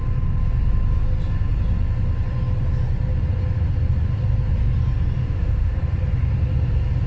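Steady low engine rumble with a thin, steady hum above it, the sound of riding aboard a running vehicle or vessel.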